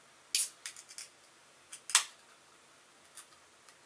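Aluminium beer can being handled: a few light clicks, then one sharp crack about two seconds in as the pull tab is opened.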